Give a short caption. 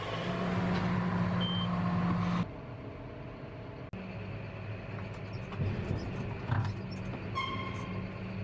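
Tractor engine running steadily while it drives a snowblower clearing snow, in several spliced clips, with abrupt jumps in pitch and level at each cut. The longest stretch.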